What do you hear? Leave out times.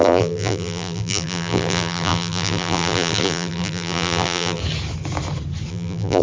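Electric sewing machine stitching through denim in spurts.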